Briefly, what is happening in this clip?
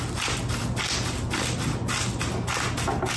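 Hand-twisted black pepper grinder grinding peppercorns.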